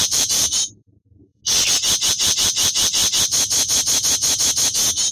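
Songbird's rapid, high chattering call (crecetan), in two bouts: a short one about a second long, then a longer one of about three and a half seconds.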